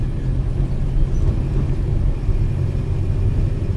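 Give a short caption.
MWM 4.12 TCE four-cylinder turbodiesel of a Volkswagen 15-190 EOD city bus running under way.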